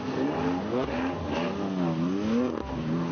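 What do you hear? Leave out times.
Lamborghini Diablo's V12 engine revving hard as the car slides through drifts.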